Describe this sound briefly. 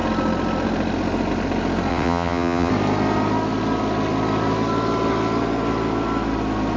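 TYM compact tractor's diesel engine running steadily as the tractor drives across a tilled field.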